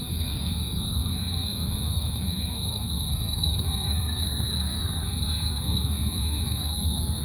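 Night insects calling steadily in two high-pitched bands, with a low rumble underneath.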